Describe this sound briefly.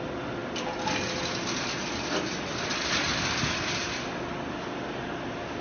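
Steady drone of woodworking-factory machinery.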